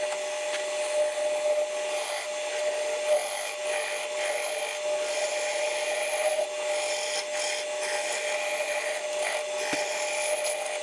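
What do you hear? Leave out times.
Turning tool cutting a spinning ash blank on a 1970s Coronet wood lathe: a steady rough scraping and shaving of wood over the running lathe.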